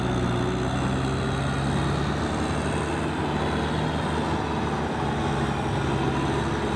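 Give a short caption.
Diesel engines of Kubota tractors running steadily under load while pulling rotary cultivators through deep paddy mud.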